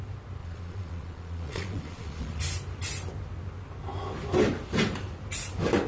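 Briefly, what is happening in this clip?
Aerosol spray-paint can hissing in short bursts, mostly in pairs, a few times over the stretch: black paint being misted on lightly to dull a camouflage pattern.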